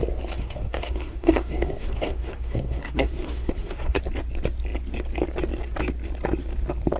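Close-miked chewing of a bite of pizza: irregular wet mouth clicks and crunches of the crust, over a low steady hum.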